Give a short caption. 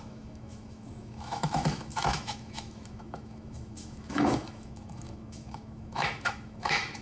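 Kitchen knife slicing an onion into strips on a plastic cutting board.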